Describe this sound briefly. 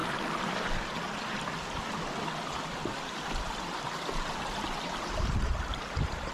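Shallow creek water running over flat stone ledges and rocks in a steady rushing wash.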